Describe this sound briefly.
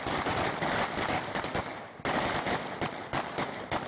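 A long string of firecrackers (a kolonija) going off.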